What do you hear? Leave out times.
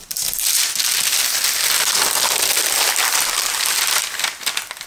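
Baking parchment paper crinkling and rustling as it is handled and peeled off a baked sheet of sponge biscuit, in three long spells with smaller rustles between them; the last spell is a quick run of strokes.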